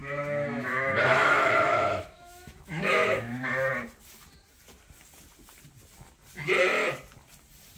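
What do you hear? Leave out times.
Suffolk sheep bleating: about fifteen separate calls, some low and some higher-pitched, several with a wavering quaver.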